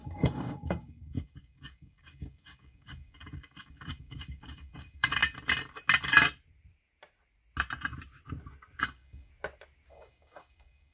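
Light metallic clicks and scrapes from fingers working a freshly loosened screw on a Weber IDA carburetor's cast body and handling small metal parts, with a denser run of clatter a little past halfway and scattered clicks after it.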